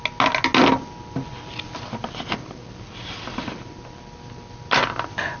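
Plastic syringe dropped from tongs into an empty plastic bleach jug: a quick clatter of several sharp clicks about half a second to half a second in. Then light handling noises and one more sharp click near the end.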